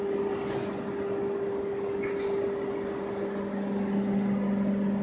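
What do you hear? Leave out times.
Fence mesh bending machine running: a steady motor hum.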